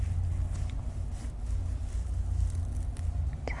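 Steady low hum with a few faint soft clicks. A woman's whisper begins just before the end.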